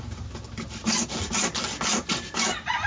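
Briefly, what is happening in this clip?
Hacksaw cutting through a PVC knife scabbard in quick back-and-forth strokes.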